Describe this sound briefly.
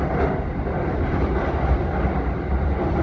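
Electric commuter train running along the track, heard from inside the carriage: a steady rumble of wheels on rail.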